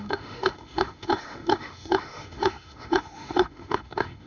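A domestic pig grunting in a steady run of short grunts, about three a second.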